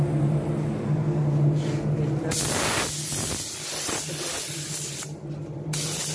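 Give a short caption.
Compressed-air paint spray gun hissing as it lays a wet coat of clear coat onto a car body panel.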